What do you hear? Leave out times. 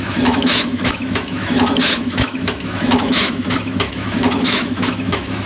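Automatic cable strip-cut-crimp-tin machine running through its cycle.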